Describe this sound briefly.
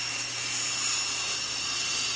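SawStop table saw running as a plywood panel is fed over the blade.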